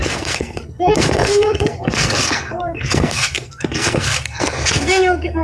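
Children talking, the words unclear, with a few short knocks between the phrases.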